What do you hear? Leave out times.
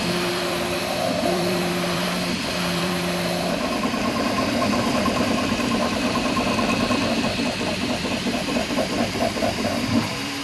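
Prusa 3D printer at work: stepper motors whining in steady tones that shift pitch with each long move, over a constant hiss.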